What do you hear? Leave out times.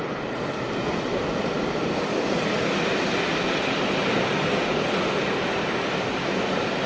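Passenger train running along the track, heard from an open carriage window.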